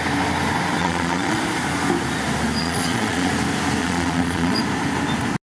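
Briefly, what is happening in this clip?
Diesel engine of heavy earthmoving machinery running steadily, with an even hum.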